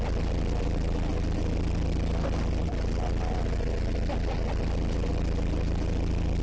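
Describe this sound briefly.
Diesel engine of heavy farm machinery running steadily at a constant speed, very loud and close.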